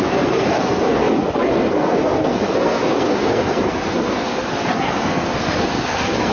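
Wind buffeting the microphone over the steady rush of water around a sailing yacht moving through choppy sea.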